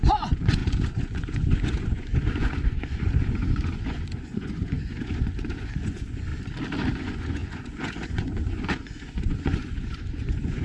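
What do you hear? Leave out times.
Wind rushing over the camera microphone and mountain bike tyres rumbling over dry dirt and rock on a fast trail descent, with scattered clicks and knocks from the bike rattling over bumps.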